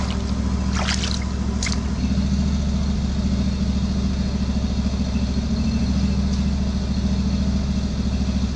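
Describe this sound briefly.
Drain jetter engine running steadily with a low drone, while water splashes and trickles as a hand works in a flooded drain channel.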